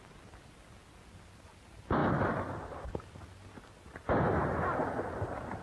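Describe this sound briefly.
Five loud, sudden gunshots spread across the stretch, each trailing off in a long, rumbling tail, with a dense clatter between them.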